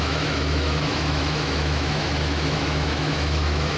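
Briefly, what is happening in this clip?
Running noise inside a moving passenger train coach: a steady hiss with a strong low rumble that pulses unevenly.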